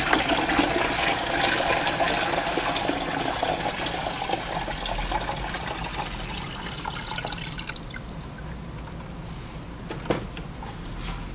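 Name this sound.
running water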